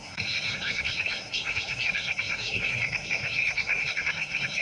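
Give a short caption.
Bird calls of the perenjak (prinia) kind played through a Bluetooth speaker as a trapping lure.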